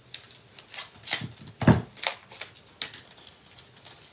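Scissors snipping through heavy black card stock, with paper and card rustling as it is handled. There are a handful of short crisp snips and rustles, the sharpest about two seconds in.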